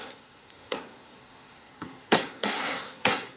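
Handling clatter: a plastic ruler and a length of craft wire knocked, slid and set down on a wooden tabletop. There are a few short knocks and scrapes, and most of them come in a cluster in the second half.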